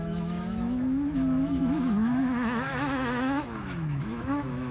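Off-road rally buggy's engine revving hard under load, its pitch wavering quickly up and down and loudest around the middle, then dropping briefly about four seconds in as the driver lifts or shifts, over a steady lower engine drone.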